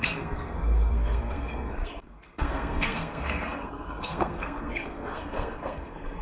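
Eating sounds: chewing and fingers mixing rice with chicken curry, with many small wet clicks. The sound cuts out briefly about two and a half seconds in.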